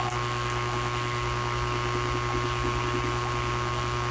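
Steady low electrical mains hum, faint and unchanging.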